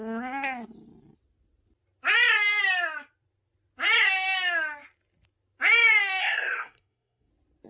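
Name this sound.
cat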